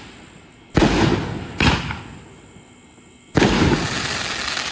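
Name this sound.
fireworks cake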